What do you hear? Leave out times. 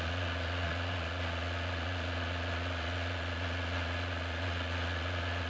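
Side-loader container truck's diesel engine running steadily at a low, even hum while the swing-lift cranes handle a 20 ft container.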